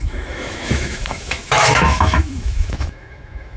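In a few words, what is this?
clatter, vehicle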